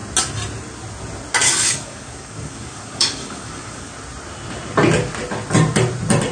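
A metal spatula scraping and clinking against a metal kadai while stirring egg bhurji: a few separate scrapes, then a quicker run of scrapes near the end.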